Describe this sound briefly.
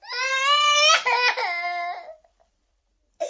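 A small child crying.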